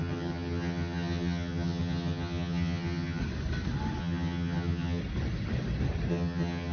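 Canadian Pacific freight train of tank cars, covered hoppers and boxcars rolling past, with a steady rumble of steel wheels on the rails.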